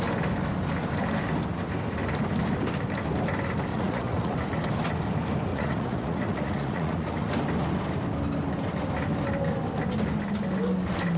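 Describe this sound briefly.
Service bus driving, heard from inside the cabin: engine drone and road rumble with frequent small clicks and rattles.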